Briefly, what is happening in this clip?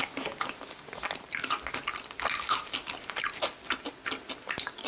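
Crisp-crusted bread being bitten and chewed close to the microphone: a run of irregular, crackly crunches.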